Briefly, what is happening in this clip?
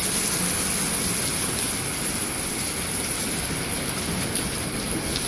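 Steady rain falling outside, heard through an open doorway as an even, constant hiss.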